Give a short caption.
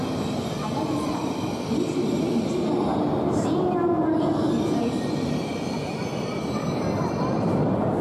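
Tohoku Shinkansen trains running slowly through the platform.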